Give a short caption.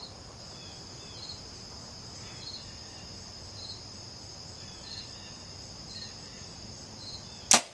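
Insects keep up a steady high trill in the background.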